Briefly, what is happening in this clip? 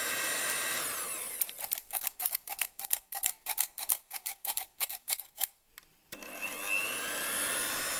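Electric hand mixer running on low speed, its beaters working flour into cake batter, with a steady motor whine.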